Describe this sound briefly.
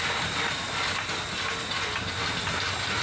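PKP Ol49 class 2-6-2 steam locomotive rolling slowly past: a steady mix of steam hiss and running noise over a low rumble, with faint regular clicks from the wheels and running gear.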